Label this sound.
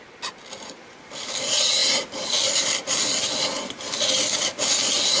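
sharpening stone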